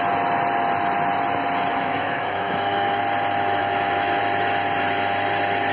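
Electric centrifugal water pump running steadily: a constant motor hum and whine over a rushing hiss, running smoothly on its shaft, which has been rebuilt with epoxy under the mechanical seal. The sound cuts off at the very end.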